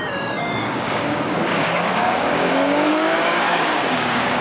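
Police SUV accelerating away, its engine revving up and easing off in pitch over a loud rush of road and tyre noise. The sound cuts off abruptly at the end.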